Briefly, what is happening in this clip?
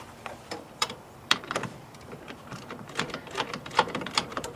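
Scattered metallic clicks and clinks of nuts and hand tools as the master cylinder is fastened onto the brake booster's studs.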